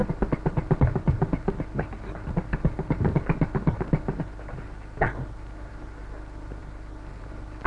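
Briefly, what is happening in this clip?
Hand whisk beating cream in a metal bowl.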